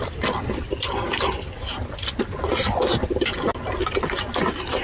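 Close-miked eating sounds: wet chewing and mouth clicks, with a spoon dipping into a glass bowl of pork broth.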